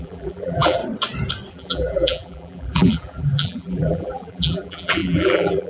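Close-up mouth and hand sounds of freshwater snails (bisukol) being eaten from the shell: scattered sharp clicks and smacks from the shells and lips, and a short sucking slurp about five seconds in as the meat is drawn out.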